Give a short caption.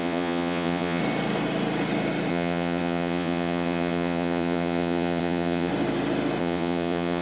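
Wood-Mizer LT15 Wide portable bandsaw mill running steadily, its band blade cutting lengthwise through a log.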